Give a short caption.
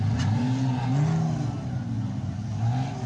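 Several demolition derby cars' engines running and revving at once, their pitches rising and falling over one another as the cars manoeuvre in the arena.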